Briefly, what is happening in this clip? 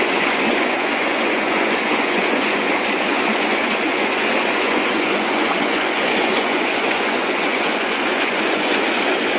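Steady rushing of a swollen, muddy river flowing past a rock, with no other sound standing out.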